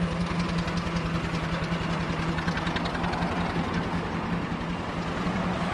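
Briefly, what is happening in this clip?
Foden overtype steam wagon driving past, its exhaust beating in rapid even chuffs with mechanical clatter and a steady low hum.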